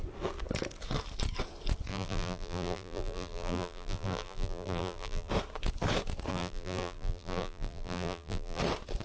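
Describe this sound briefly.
Biting and chewing a compacted block of shaved ice.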